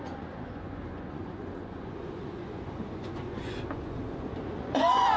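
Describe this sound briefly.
Steady low rumble of a ship's machinery and hull, heard from inside a cabin at sea.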